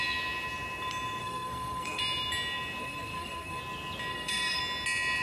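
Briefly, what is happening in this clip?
Korean temple eave bell (pungyeong) swinging in the wind.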